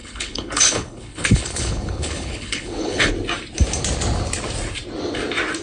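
Light, irregular metal clicks and knocks of a socket wrench and loosened bolts being handled at a dirt bike's handlebar clamp, with soft rustling in between.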